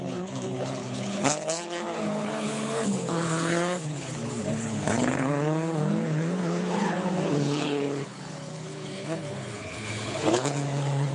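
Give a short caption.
Racing car engine roaring at high revs on a dirt autocross track.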